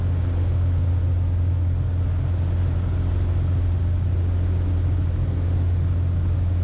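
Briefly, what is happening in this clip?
Cessna 150's Continental O-200 four-cylinder engine and propeller droning steadily in cruise, heard inside the cabin, with a hiss of rushing air over it.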